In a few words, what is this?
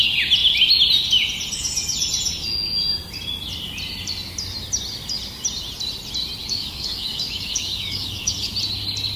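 birds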